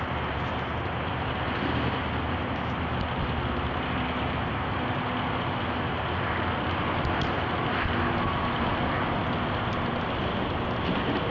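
Steady outdoor urban background noise with a traffic-like rumble, a faint steady hum and a couple of light clicks.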